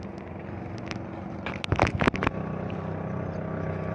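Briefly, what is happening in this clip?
A fishing net being hauled out of the sea over the side of a wooden outrigger boat, water splashing and dripping off the mesh.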